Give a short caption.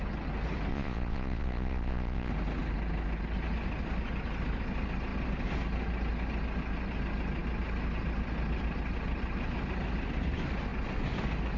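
Bus engine running steadily while driving, heard from inside the driver's cab.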